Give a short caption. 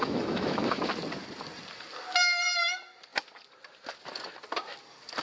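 Mountain bike clattering and knocking as it rides over a rocky trail.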